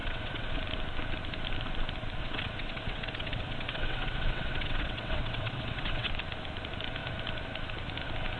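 Motorcycle going slowly downhill over loose rock: a low, steady engine hum under constant crackling and rattling from the tyres and bike on the gravel.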